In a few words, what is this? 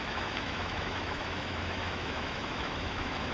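rain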